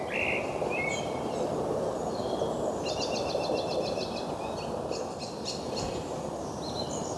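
Small songbirds chirping and singing, with a rapid run of repeated high notes about three seconds in, over a steady rushing background noise.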